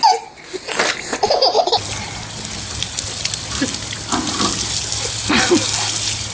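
Babies laughing in short bursts, then a garden hose spray nozzle hissing steadily as water sprays from it, with a brief child's vocal sound about five seconds in.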